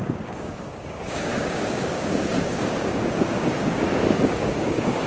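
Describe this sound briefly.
Heavy Atlantic surf breaking and washing up a sandy beach, the rough, high waves of a tropical storm building offshore, with wind buffeting the microphone.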